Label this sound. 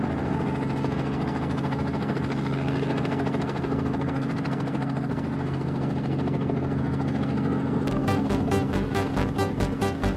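drone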